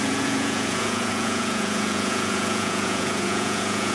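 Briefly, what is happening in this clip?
Plastic bar doweling machine running steadily, its motor and rotating cutter head giving a constant hum with a higher whine as a square plastic bar is fed through the roller feed.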